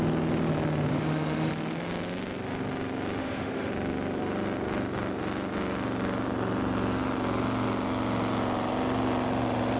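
Diesel engine of an Iveco-cabbed pulling truck running flat out under heavy load as it drags a weight sled. A high whistle rises over the first two or three seconds and then holds steady above the engine.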